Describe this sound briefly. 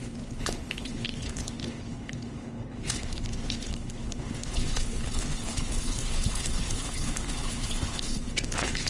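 Wet squishing and crackling of a carbonated bubble sheet mask and its gel, in clusters of small clicks.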